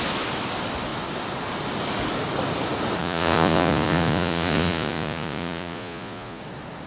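Small waves washing onto a sandy beach, a steady wash of surf that swells about three and a half seconds in and then fades.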